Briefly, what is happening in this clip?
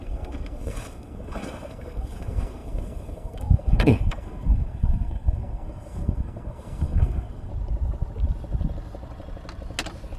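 Uneven low rumble of wind and water around a small wooden fishing boat, with a few knocks on the boat.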